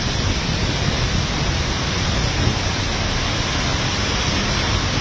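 Heavy rain falling steadily on a flooded street, with vehicles driving through the standing water.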